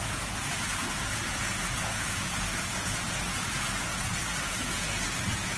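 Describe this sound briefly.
Steady rush of water in a fish-rearing tank, with a low hum underneath.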